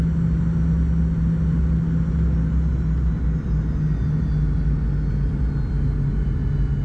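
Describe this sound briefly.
Jet airliner cabin noise during a Fokker 70's landing.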